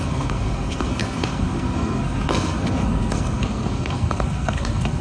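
A tennis ball struck by a racket: one sharp crack about two and a half seconds in, the loudest sound. Fainter scattered taps of play on the hard court sit over a steady low background rumble.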